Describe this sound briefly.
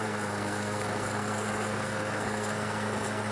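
Craftsman self-propelled push mower's Briggs & Stratton engine, pull-started.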